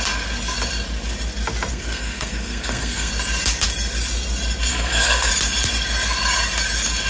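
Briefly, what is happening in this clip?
Coffee beans hitting first crack in a pan on the stove: irregular sharp pops over a steady sizzling hiss, while a metal whisk stirs the beans.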